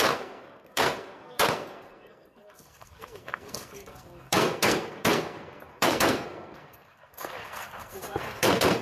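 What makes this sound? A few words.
gunshot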